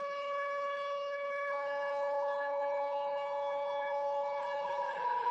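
Civil defense siren sounding at a steady pitch, joined about one and a half seconds in by the Emergency Alert System's two-tone attention signal; near the end the siren starts to wind down, its pitch falling.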